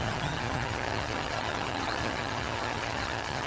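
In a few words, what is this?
wind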